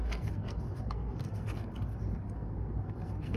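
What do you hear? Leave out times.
Photocards and the plastic sleeves of a photocard binder being handled: cards tapping and sliding while they are slotted into the pockets, the plastic pages crinkling.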